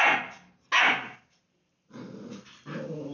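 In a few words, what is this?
dog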